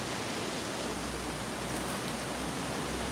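Floodwater rushing steadily over the ground, a continuous even hiss of flowing water.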